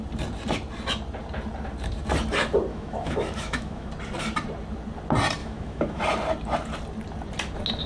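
Chinese cleaver slicing raw lamb into thin slices on a cutting board: irregular scraping strokes of the blade through the meat and against the board, with one sharp knock about four and a half seconds in.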